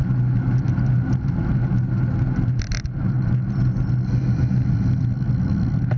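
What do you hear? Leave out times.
Steady wind and road noise from a road bike rolling along asphalt, heard through a handlebar-mounted action camera.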